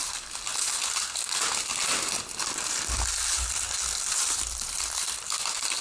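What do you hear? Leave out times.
Wrappers of Panini Prizm Premier League trading card packs crinkling and tearing as they are ripped open by hand and the cards pulled out, with several soft thumps as cards are set down on the table.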